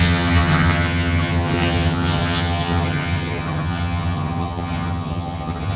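Cessna 152's four-cylinder piston engine and propeller at full power as it takes off again after touching down. It lifts off and climbs away, its drone fading steadily.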